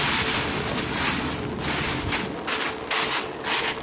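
A thin plastic bag crinkling and rustling in irregular bursts as a hand presses and tucks it down over a pot of rice.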